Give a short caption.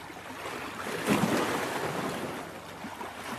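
Ocean surf: waves breaking and washing up the beach, a steady rush that swells in slow surges.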